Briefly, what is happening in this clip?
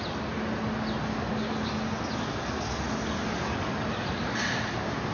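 City street ambience: a steady wash of traffic noise with a constant low hum, and faint short high chirps.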